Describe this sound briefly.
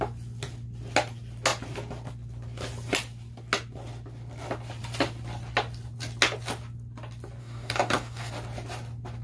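Irregular clicks and light crinkling of plastic toy packaging being handled off-camera, over a steady low hum.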